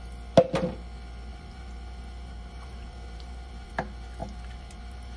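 Water pouring from a plastic pitcher into a pot of chunky tomatoes, with a sharp knock about half a second in. A wooden spoon then stirs the soup, knocking lightly against the pot twice about four seconds in.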